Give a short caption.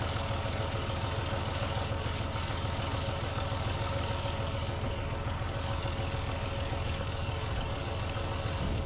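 Farm tractor engine running steadily at low revs, a constant hum.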